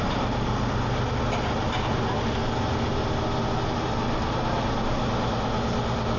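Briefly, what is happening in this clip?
Mercedes-Benz Citaro C2 city bus heard from inside the passenger cabin: its engine runs with a steady drone that shifts a little in pitch now and then. A few brief knocks and rattles come through over it.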